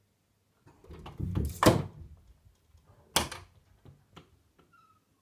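A cat leaps at a lever door handle and pulls it down: a scuffle and a loud clack of the handle and latch about one and a half seconds in, then a second sharp clack and a few light clicks. Near the end a long squeak falls steadily in pitch as the door swings open.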